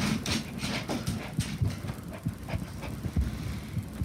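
Puppies moving and playing on blankets: faint scattered pattering and scuffling with a few soft thumps, the loudest about three and a half seconds in.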